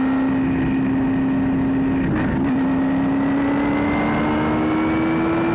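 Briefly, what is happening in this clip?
Shelby Can-Am race car's 3.3-litre V6 under hard load, heard very loud and close from a rear-mounted camera.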